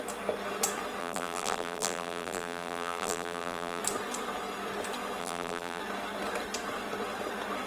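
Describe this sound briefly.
Electric stand mixer running, its flat beater kneading a stiff ground-meat mix in a steel bowl: a steady motor hum with irregular sharp clicks.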